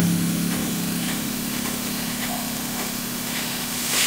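The last chord of a 1931 B. Sommerfeld upright piano dying away, its low notes ringing on and slowly fading. A faint, even ticking, about two a second, runs underneath.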